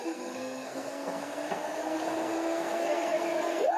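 Electric stand mixer running, its motor whining steadily as the beaters churn cake batter in the plastic bowl; the motor's pitch creeps slowly upward.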